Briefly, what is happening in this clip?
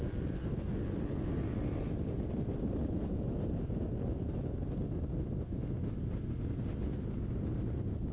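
Motorcycle engine running under heavy wind buffeting on the microphone.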